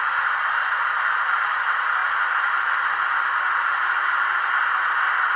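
Steady, even hiss from a Trix HO-scale BR 140 model electric locomotive running slowly on the track, with a faint low hum that comes in about halfway.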